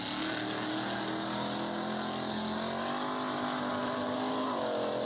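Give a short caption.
Two drag-racing cars launching and accelerating hard down the strip, engine pitch climbing.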